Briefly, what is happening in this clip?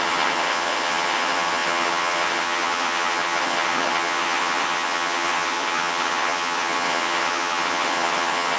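Case 580 Super L backhoe's diesel engine running steadily while the machine digs a trench.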